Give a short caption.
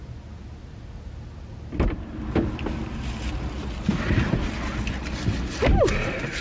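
Knocks and thumps of groceries being loaded into a car trunk.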